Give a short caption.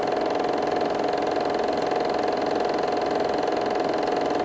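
8mm film projector running steadily, its motor and film mechanism making a continuous, unchanging mechanical hum.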